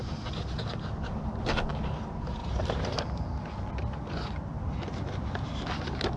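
Scattered scrapes and clicks of hands handling a foam RC airplane's fuselage, over a steady low rumble of wind on the microphone.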